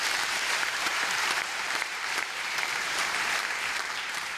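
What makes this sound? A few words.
audience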